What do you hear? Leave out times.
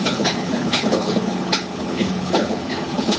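A metal ladle clanks and scrapes repeatedly against a steel wok as rice is stir-fried. Under it runs the steady loud hum of the gas wok burner and the overhead fan.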